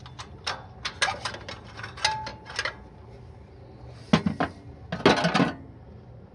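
Clicks and clatter as the air cleaner housing is worked loose and pulled off a Yamaha snowblower's carburetor, then a second burst of sharp clicks as a hand works at the exposed carburetor, which is stuck at the full-throttle position.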